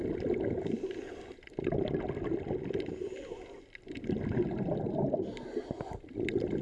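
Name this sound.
underwater bubbles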